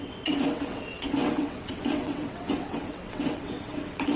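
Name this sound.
spatula stirring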